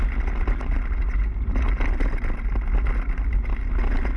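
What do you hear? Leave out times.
Mountain bike riding over a dirt and gravel track: a steady low rumble of wind on the microphone mixed with tyre noise.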